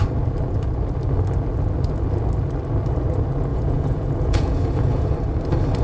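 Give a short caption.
Wood fire burning in a tile stove: a steady low rumble with scattered small crackles and a few sharp cracks from the burning wood.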